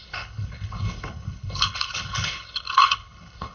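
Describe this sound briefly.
A chihuahua crunching kibble picked up from a rug: two short bouts of chewing.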